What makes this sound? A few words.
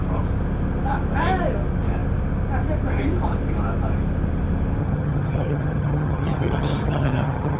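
bus engine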